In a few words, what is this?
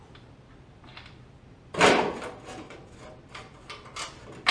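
impact driver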